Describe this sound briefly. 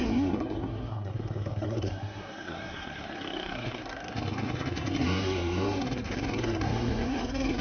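Enduro motorcycle engines revving up and down under load while climbing over rock, with some clatter.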